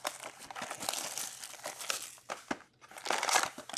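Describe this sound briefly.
Foil trading-card pack wrappers and box packaging crinkling and tearing in irregular bursts as a card box is opened and packs are ripped open.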